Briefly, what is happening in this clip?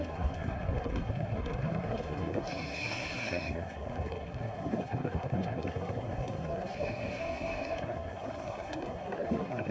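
Scuba diver breathing through a regulator underwater.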